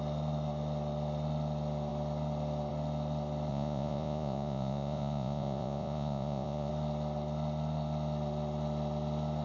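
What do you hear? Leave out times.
Toyota Yaris WRC rally car's 1.6-litre turbocharged four-cylinder engine idling steadily at a fixed pitch.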